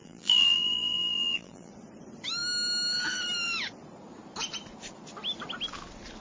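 Marmot giving two long, high whistling screams of about a second each, the second falling in pitch at its end, followed by a few short chirps and clicks.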